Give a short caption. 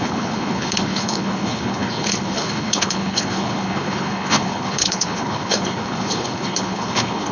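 Irregular light clicks and metallic clinks from a ratchet and oil filter wrench being worked to snug a new spin-on oil filter.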